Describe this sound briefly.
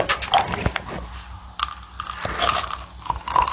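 Blue candy being chewed and crunched in the mouth close to the microphone, a run of many irregular sharp crunches.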